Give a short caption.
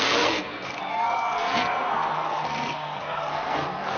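Monster truck's supercharged V8 revving hard and repeatedly, rising and falling in pitch.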